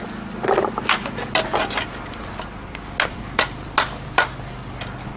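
Sharp knocks of a mason's hand tool striking flagstone while stones are set: a quick run of taps about half a second in, then four evenly spaced strikes a little under half a second apart.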